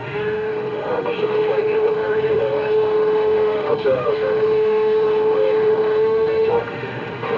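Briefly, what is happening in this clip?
Galaxy CB radio receiving an incoming voice transmission through its speaker, the speech garbled and noisy, not clear enough to make out.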